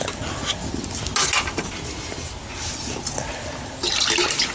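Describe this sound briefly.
A metal cooking utensil scraping and clinking against a metal wok in quick, irregular strokes.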